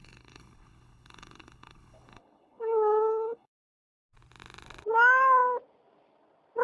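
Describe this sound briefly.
Domestic cat purring.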